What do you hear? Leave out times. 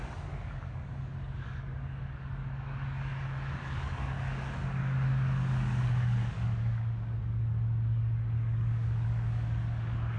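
Highway traffic passing.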